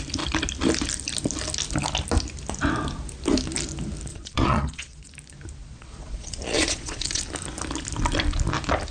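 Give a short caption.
Close-miked slurping of thin wheat noodles (somyeon) coated in spicy sauce: wet sucking and smacking noises in irregular runs, mixed with chewing.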